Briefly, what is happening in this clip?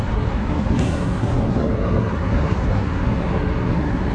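Car driving on an expressway.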